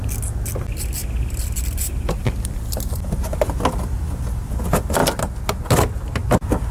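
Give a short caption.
Small hand ratchet and socket making light metallic clicks and clinks while a 10 mm bolt is undone on top of an alternator.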